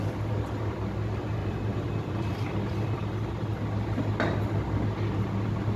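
Steady low hum and hiss of background noise, with one sharp knock about three-quarters of the way through.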